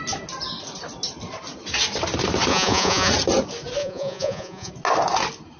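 Dog food being handled in a metal bowl with a spoon: scattered clinks, then a dense stretch of rattling and clattering in the middle, and a short loud clatter near the end.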